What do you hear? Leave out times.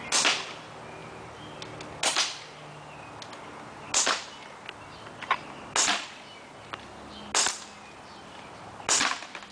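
Crosman C11 CO2-powered airsoft pistol fired semi-automatically, one shot at a time.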